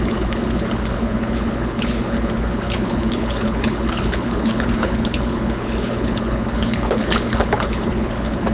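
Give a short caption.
Spatula stirring a thick almond-flour and pumpkin batter in a glass bowl.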